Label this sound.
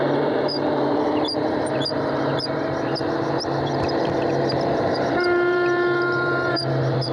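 model train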